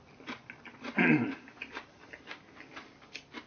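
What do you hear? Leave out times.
Close-up mouth sounds of a man chewing a forkful of spaghetti: a run of short, wet clicks and smacks.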